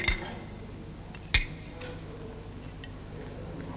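A few scattered, quiet clicks of enamelled lava mosaic pieces being handled and set down, the clearest about one and a half seconds in.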